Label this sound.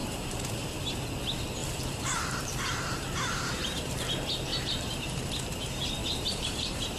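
sparrow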